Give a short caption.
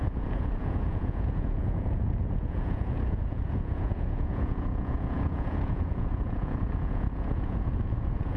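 BMW 650 GS single-cylinder engine running steadily at cruising speed, under a constant rush of wind buffeting the helmet camera's microphone.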